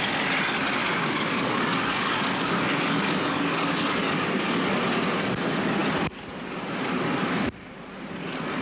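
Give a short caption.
Diesel locomotive working hard as it pulls a train of coaches out of a station, a heavy, steady engine noise over the rumble of the coaches rolling past.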